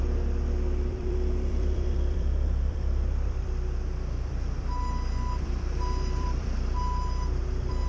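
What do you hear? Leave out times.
Steady low engine rumble.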